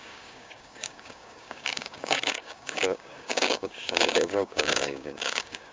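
Fabric of a homemade roll-top stuff bag rustling and scraping in short bursts as a hand opens it and rummages inside, with a man's indistinct speech over it in the second half.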